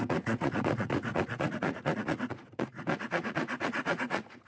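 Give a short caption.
Small hand saw cutting thin plywood in rapid back-and-forth strokes.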